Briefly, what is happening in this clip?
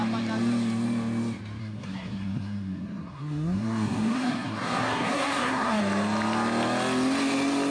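Rally cars on a tarmac stage passing one after another, engines revving high and dropping again and again through gear changes as they brake into and accelerate out of tight bends.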